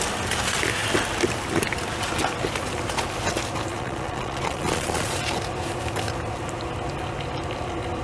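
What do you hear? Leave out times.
North American beaver gnawing bark off a large tree trunk and chewing it: irregular scraping and crunching clicks of its incisors on the wood as it strips the bark to eat the soft cambium layer beneath.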